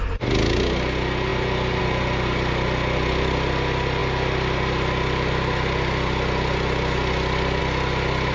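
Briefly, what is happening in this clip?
Engine of a Frontier portable bandsaw mill running steadily.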